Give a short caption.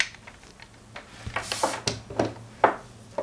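Handling noise from a USB cable being plugged into the base of a USB condenser microphone and the mic being turned in gloved hands.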